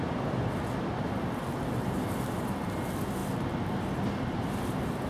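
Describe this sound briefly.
Steady road traffic noise, a constant low rumble.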